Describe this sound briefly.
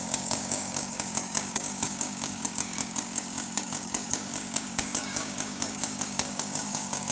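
A small 63cc two-stroke engine on a stand-up gas scooter, idling steadily with a fast, even beat.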